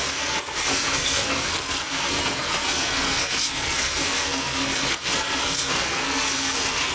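Kominato Railway KiHa 200 diesel railcar running along the line: its DMH17C diesel engine drones steadily under the rumble of wheels on rail, with a hum that comes and goes.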